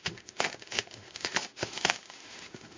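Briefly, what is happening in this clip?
Clear plastic packaging of a trading-card set crinkling and clicking as hands handle it and pull it open, in irregular crackles and taps.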